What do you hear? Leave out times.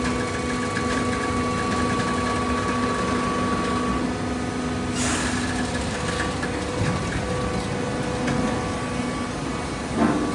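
Hydraulic baler running with a steady mechanical hum.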